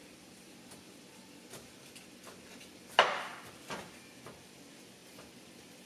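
Wooden spatula stirring chopped onions and meat in a stainless steel skillet, with scattered light taps and scrapes against the pan. One sharp, loud knock comes about halfway through, followed by a smaller one.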